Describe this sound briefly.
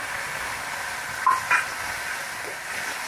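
Chopped tomatoes and onions sizzling in hot oil in a kadhai.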